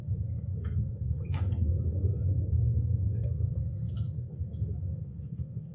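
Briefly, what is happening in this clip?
Running noise inside a moving Railjet passenger coach.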